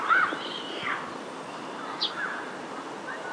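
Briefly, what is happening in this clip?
Several wild birds singing and calling over a steady wind hiss.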